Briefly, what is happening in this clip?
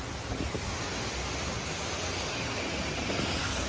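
Steady rushing noise.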